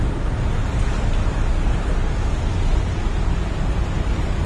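Steady street noise of a road jammed with standing traffic: an even hiss over a low rumble, with no single engine or event standing out.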